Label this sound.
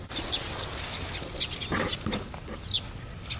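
bird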